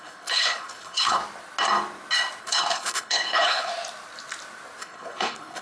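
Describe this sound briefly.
Spatula scraping and knocking against an electric hot pot and a plate as stir-fried food is dished out.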